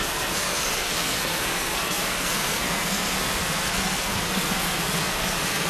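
Steady outdoor noise, an even hiss like wind on the microphone, with a low hum that grows slightly louder near the end.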